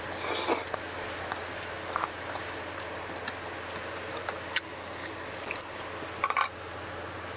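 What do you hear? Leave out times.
Close-up mukbang eating sounds.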